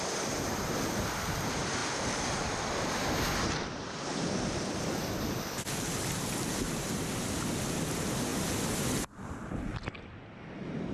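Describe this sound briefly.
Steady loud rush of whitewater rapids on a small river at medium-high flow, heard first from a kayak on the water.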